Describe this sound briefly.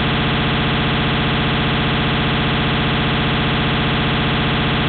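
Steady, unchanging electrical buzz with hiss.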